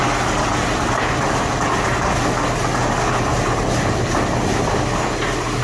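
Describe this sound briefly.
A truck engine running steadily, an even low hum with a few faint clicks.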